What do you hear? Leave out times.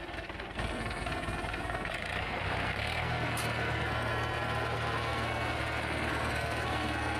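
UTB U651M tractor's diesel engine running.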